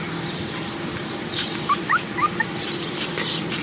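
West Highland White Terrier puppy whimpering: a few short, high, rising squeaks about halfway through.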